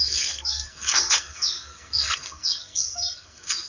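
A small bird chirping repeatedly: short, high, falling chirps about twice a second. Scattered sharp clicks and rustles are mixed in, and a low rumble fades out after about a second.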